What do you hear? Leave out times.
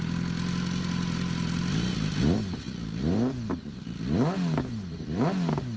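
2015 BMW S1000RR inline-four, warm, idling steadily through an Arrow titanium slip-on exhaust with its baffle removed.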